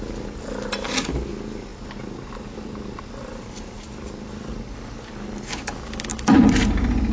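Gray tabby kitten purring steadily close to the microphone, with faint rustles of fur. About six seconds in there is a sudden loud bump against the microphone, and the purring is much louder for a second or so after it.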